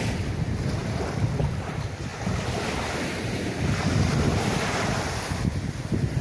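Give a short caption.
Small sea waves breaking and washing up a sandy beach.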